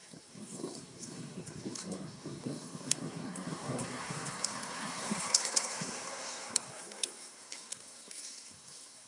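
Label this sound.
footsteps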